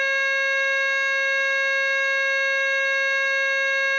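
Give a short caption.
Small tabletop 10-port siren, run by an electric motor, holding one steady tone at full speed.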